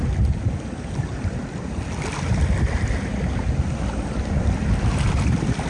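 Wind buffeting the microphone: a gusty, uneven low rumble that swells and drops every second or so.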